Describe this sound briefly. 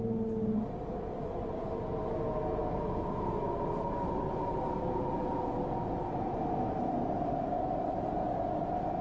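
Interior sound of an MTR C-Train electric multiple unit slowing down.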